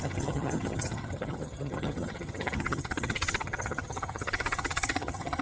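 Mi-8 helicopter hovering with a slung load, its rotor beating in a fast, steady pulse. Wind buffets the microphone, most strongly near the start.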